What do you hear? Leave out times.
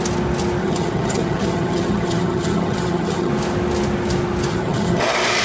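A steady low hum runs throughout.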